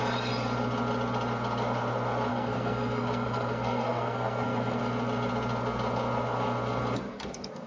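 Metal lathe running at speed with a steady motor hum and gear whine, spinning a clamped welded fitting on its faceplate. It is switched off about seven seconds in and winds down, with a few light clicks near the end.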